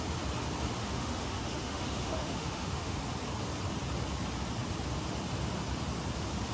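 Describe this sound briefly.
Car wash tunnel dryer blowers running, a loud steady rush of air that turns hissier a few times.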